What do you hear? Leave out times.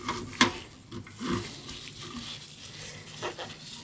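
Phillips screwdriver backing out small screws in a steel computer case: faint scraping and turning, broken by scattered light metallic clicks and ticks.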